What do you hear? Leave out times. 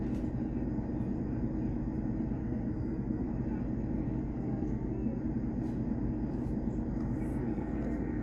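Steady low drone of a city bus's engine and running gear, heard inside the passenger cabin, with faint rattles over it.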